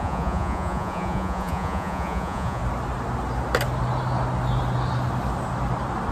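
Outdoor woodland ambience: a steady low rumble under a faint low hum that drops in pitch about two and a half seconds in, a few faint small-bird chirps, and a single sharp click about three and a half seconds in.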